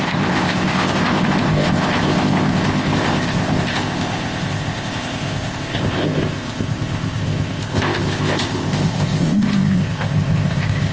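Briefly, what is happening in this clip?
John Deere loader tractor's engine running steadily under light load as it pushes a crumpled pool along the ground, with occasional knocks.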